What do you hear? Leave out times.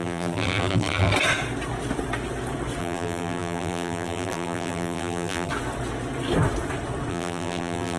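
Steady low hiss of a pan of rice with sausage simmering on a gas stove, with scattered clinks and clatters of kitchenware.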